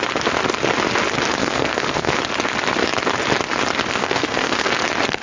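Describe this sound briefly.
Steady rain pattering on a tent's fly: a dense, even crackle of countless small drop impacts.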